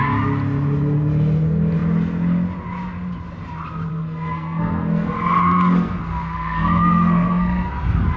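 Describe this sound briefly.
First-generation Mini Cooper on an autocross run: the engine revs up and falls off between corners while the tyres squeal in repeated bursts through the turns.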